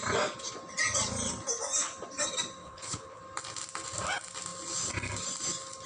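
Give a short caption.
Electric arc welding on a steel gate bar: the arc crackles in short sputters as it is struck.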